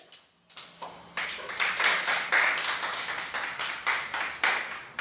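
Wooden training sticks clacking in a fast run of sharp strikes, about five a second, after a single loud crack at the start and a brief pause.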